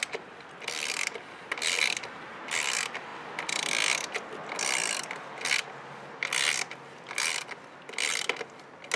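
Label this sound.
socket ratchet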